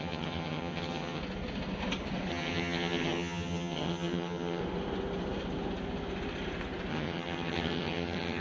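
Engine of a crash barrier installation machine running steadily, with a low pulsing drone and no blows of the post driver.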